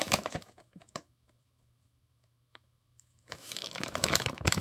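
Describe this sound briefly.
Foil-lined plastic snack bag crinkling and tearing open in several long bouts of rustling, with short quiet pauses between them.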